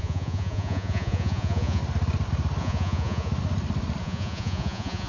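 Motor scooters riding slowly past over a rough, stony dirt track, their small engines running with a low, fast throb that is loudest about two to three seconds in as the nearest scooter goes by.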